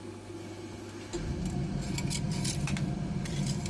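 Metal clicks and rattles of an engine oil dipstick being drawn out of its tube and handled. About a second in, a steady low machine rumble starts up and keeps running.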